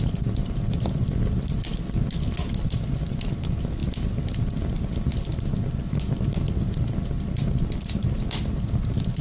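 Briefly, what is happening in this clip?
Wood fire crackling in a fireplace: irregular sharp pops and snaps over a steady low rumble of the flames, with a few louder pops.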